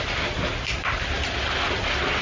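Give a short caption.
Soft handling noises as a leather knee-high boot and a cotton sock are handled: scattered rustles and a few light knocks over a low steady hum.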